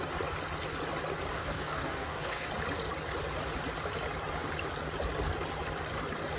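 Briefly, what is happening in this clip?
Shallow stream rushing and trickling over rocks, a steady wash of water.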